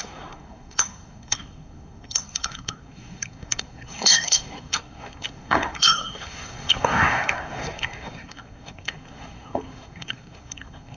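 Scattered small clicks and taps of objects being handled, the loudest cluster about four and a half seconds in, with a breathy swell of sound lasting about a second near the middle.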